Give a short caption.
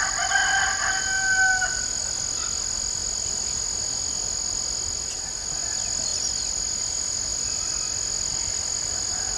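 A rooster crowing.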